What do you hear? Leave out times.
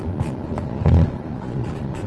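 Felt-tip marker drawing on paper: soft scratching strokes.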